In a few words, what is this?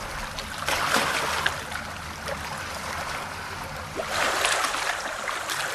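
water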